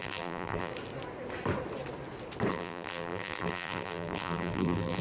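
A basketball bouncing on a concrete driveway during dribbling, with sharp, irregular bounces about once a second, and sneakers shuffling between them.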